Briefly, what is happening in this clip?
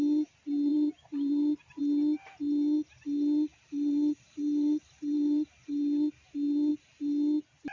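Quail lure call.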